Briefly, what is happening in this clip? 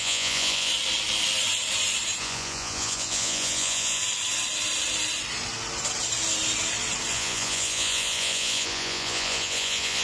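Cordless angle grinder cutting into a brick: a loud, steady grinding whine as the spinning disc bites the masonry.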